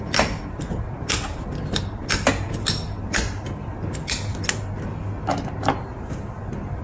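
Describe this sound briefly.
Manual tufting gun working yarn into backing cloth.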